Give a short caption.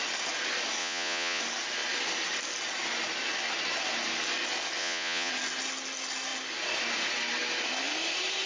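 Electric hand mixer running steadily, its beaters mashing baked potato filling in a stainless steel bowl.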